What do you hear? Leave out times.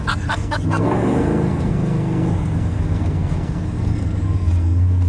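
Lifted 4x4 pickup's engine heard from inside the cab while driving a packed snow trail.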